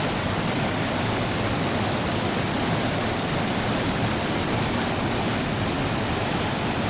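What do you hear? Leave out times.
Water pouring over the gates of a stepped stone canal lock and rushing down the chamber: a loud, steady rush of falling water.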